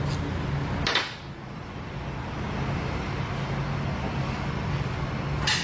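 Wrench work on a car's front brake caliper and brake line fitting: a sharp metallic click about half a second in and a short rasp near the end, over a steady low hum.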